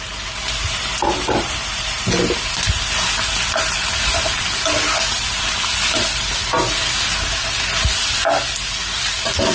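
Raw pork cubes sizzling in hot oil with onion and garlic in a non-stick frying pan, searing until the meat changes colour. A spatula scrapes and knocks against the pan at irregular moments as the pork is stirred.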